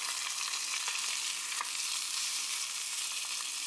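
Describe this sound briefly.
Walleye fillets frying in melted butter in a small pan: a steady sizzle with small crackles and pops, as a plastic spatula turns the fillets over.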